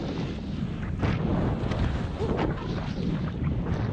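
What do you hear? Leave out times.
Wind rushing over the microphone as a skier runs downhill, with skis scraping and chattering over snow and bumps in sharp bursts.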